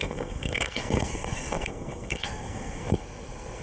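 Handling noise from a hand-held camera: a scatter of short clicks and small knocks, with one louder knock about two and a half seconds in.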